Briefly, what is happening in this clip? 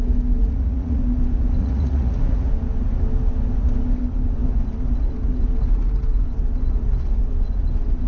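Car driving along, a steady low rumble of road and engine noise heard from inside the cabin.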